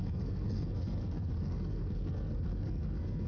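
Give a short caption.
Steady cabin noise of an Airbus A319-111 on approach, heard from a window seat over the wing: its CFM56 turbofan engines and the rush of air make a constant low rumble with a steady hum.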